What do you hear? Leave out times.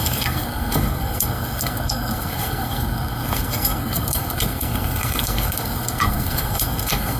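Oil-brushed laver (gim) sheets toasting in a hot dry frying pan over a high flame.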